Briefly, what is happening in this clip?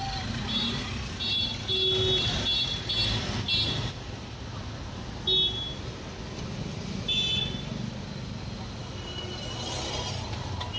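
Busy road traffic running steadily, with frequent short vehicle horn toots and background voices.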